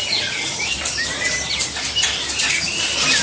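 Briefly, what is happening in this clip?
Small birds chirping in the background: many short, high chirps scattered throughout, faint.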